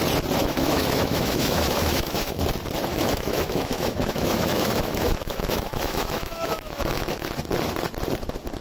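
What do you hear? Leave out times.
A string of firecrackers going off on the road, a continuous rapid crackle of pops with no break.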